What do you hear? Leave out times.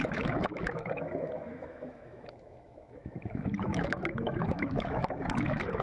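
Scuba regulator exhalations heard underwater.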